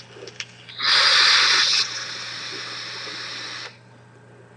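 Airy hiss of a long draw on a Horizon Tech Krixus sub-ohm tank with a ceramic heater, fired at 50 W. It is louder for about a second, then softer for nearly two seconds, and stops about four seconds in. The ceramic heater is slow to heat and only starts vaporizing on the second or third second.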